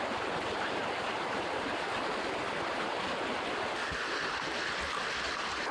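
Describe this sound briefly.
Steady rush of a wide river flowing over rocks.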